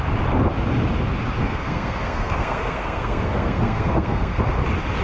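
Wind buffeting the microphone over the wash of sea waves on the shore, a dense, steady rush heaviest in the low end.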